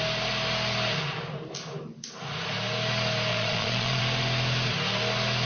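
Rewound washing-machine motor run as a generator, spun by a small electric motor on a shared shaft, running with a steady hum and a higher wavering whine while loaded with two lit bulbs. It cuts out briefly about one and a half seconds in and spins back up.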